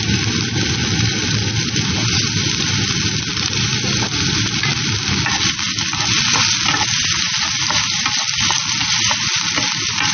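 Chopped garlic sizzling in hot cooking oil in a frying pan, with small scattered pops, stirred with a wooden spoon. The sizzle grows a little louder after the middle.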